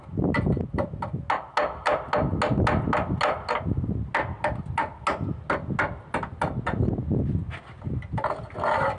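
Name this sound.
hammer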